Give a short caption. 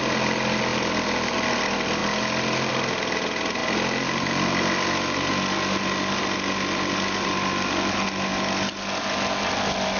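A 1997 Evinrude 2 HP single-cylinder two-stroke outboard running in a test bin of water, its engine speed rising and falling as the throttle is worked.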